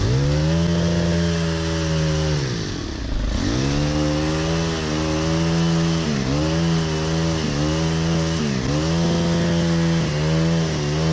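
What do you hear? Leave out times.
Stihl KM 90 R KombiMotor's 4-MIX engine driving an articulating hedge trimmer's reciprocating blades through a hedge.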